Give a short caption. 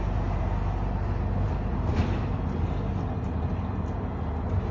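MAN Lion's City city bus heard from inside while it drives: steady engine and road noise, with scattered light rattles and knocks from the body and fittings.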